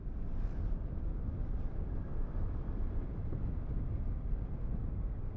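Steady wind rush and road noise on the microphone of a Yamaha scooter ridden at about 55 km/h.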